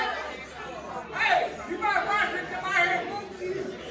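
Indistinct chatter and talk from a seated audience, several voices overlapping with no clear words.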